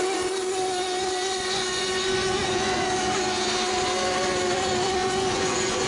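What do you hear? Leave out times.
Several radio-controlled FSR-O 7.5 cc racing boats' small outboard engines running flat out, a steady high-pitched whine whose pitch wavers slightly as the boats race.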